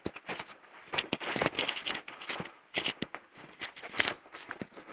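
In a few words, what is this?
footsteps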